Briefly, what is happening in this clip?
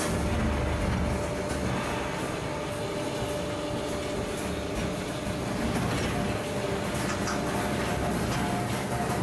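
Motorized clamshell grab running as its two steel jaws slowly close.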